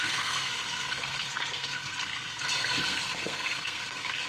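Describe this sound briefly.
Raw chicken pieces dropped into hot oil in a steel pot.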